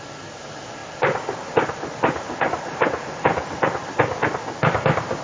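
Distant 30 mm cannon fire from a Mi-24P's live firing: about a dozen separate sharp bangs, roughly two to three a second, starting about half a second in.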